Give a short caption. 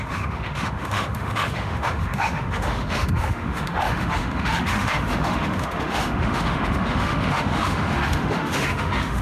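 Two dogs play-fighting, a large mastiff-type dog and a bulldog-type dog, making a run of short, irregular dog noises as they wrestle and mouth at each other.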